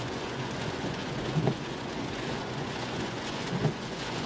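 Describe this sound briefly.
Heavy rain drumming on a car's windshield and roof, heard from inside the cabin, with the windshield wipers sweeping.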